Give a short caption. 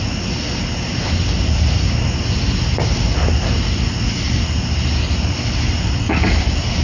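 Distant thunder rumbling low and unevenly, swelling and fading, over crickets chirping steadily.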